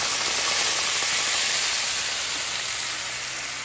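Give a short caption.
Chicken broth poured into a hot skillet, sizzling as it deglazes the browned bits on the pan.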